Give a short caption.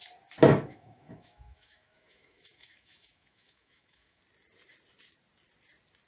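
Gloved hands pulling and tearing pieces off a bowl of risen yeast dough, giving faint sticky crackles and plastic-glove rustles.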